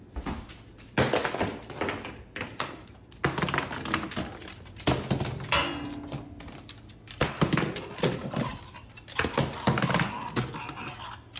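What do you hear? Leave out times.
Cockatoo scuffling with its toys on a hardwood floor: a busy, irregular run of knocks, taps and thuds as toys and the bird strike the wood, some of them loud.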